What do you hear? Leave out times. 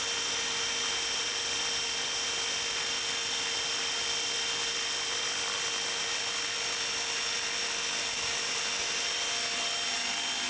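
Thunder Tiger Raptor E720 electric radio-controlled helicopter running with its rotor blades turning: a steady high whine from the electric motor and drive over the hiss of the blades.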